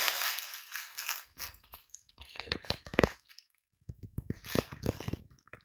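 A crinkly fabric cat tunnel rustling and crackling as a cat pushes and wriggles its way inside, in irregular bursts with short pauses, the loudest burst right at the start.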